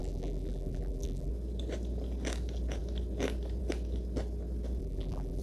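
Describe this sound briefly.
Crisp snack chips being bitten and chewed close to the microphone: a steady run of small crunches, with a few louder bites, over a steady low hum.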